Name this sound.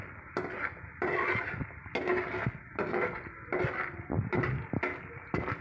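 spatula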